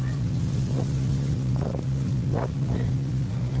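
Motorboat engine running at a steady, unchanging pitch, with water splashing and wind on the microphone.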